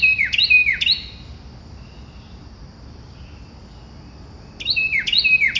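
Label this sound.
bird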